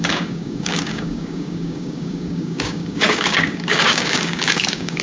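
Plastic bags of kit parts crinkling and rustling as they are handled and pushed around on a table. There are a few short crackles at first, then a longer run of rustling from about three seconds in.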